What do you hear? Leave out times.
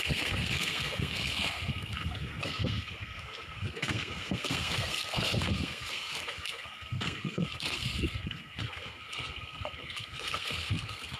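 Water slapping and splashing against the hull of a small boat at sea, with uneven low rumbling and a few sharp clicks.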